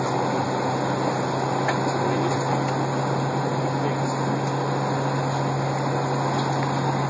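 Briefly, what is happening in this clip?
Steady cabin drone inside a Boeing 757 on the ground, heard from a window seat beside the engine: an even rush of air with a low hum underneath.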